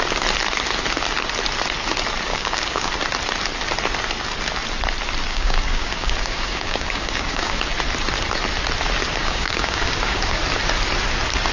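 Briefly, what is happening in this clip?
Steady rain falling, a even hiss scattered with many small drop ticks.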